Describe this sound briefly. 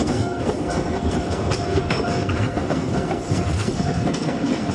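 Japanese level-crossing warning bell ringing steadily while a JR Kyushu 817-series electric train runs past with heavy wheel rumble and clatter over the rail joints.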